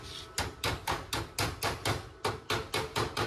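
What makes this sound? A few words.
hammer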